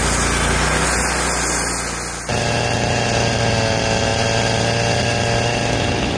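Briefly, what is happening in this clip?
Wood-Mizer LT35 band sawmill cutting a thin board off a white oak cant, its engine and band blade running under load in a steady sawing noise.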